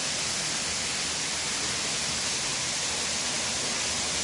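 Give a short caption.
Steady rushing of a waterfall swollen by heavy rain, heard from inside the cave behind the falling water.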